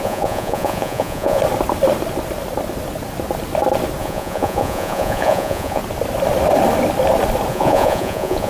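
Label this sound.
underwater water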